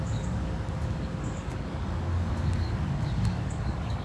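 Low steady rumble with faint, scattered bird chirps.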